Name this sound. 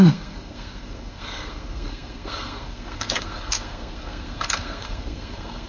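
voice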